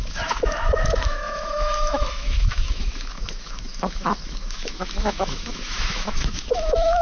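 Free-range chickens clucking in short repeated notes, with a drawn-out call of about two seconds near the start and a shorter held call near the end.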